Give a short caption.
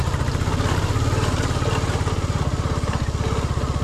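Royal Enfield Classic 350's single-cylinder engine running with a steady, fast firing beat.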